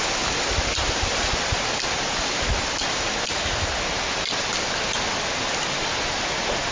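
A spoon clicking lightly against a plate while someone eats: about seven short, sharp clicks at irregular intervals against near silence.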